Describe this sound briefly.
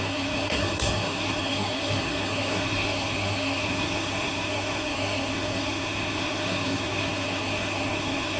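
Steady electrical mains hum, with sharp clicks of buttons pressed on a Toshiba CD player's remote control.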